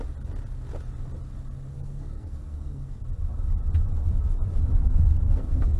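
Cabin noise of a Mercedes-Benz 4x4 driving off-road: a steady engine hum with low rumble, which grows louder from about three and a half seconds in, with a few faint knocks and rattles from the rough track.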